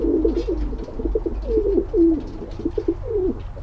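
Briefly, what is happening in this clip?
Domestic pigeons cooing over and over, one short coo after another.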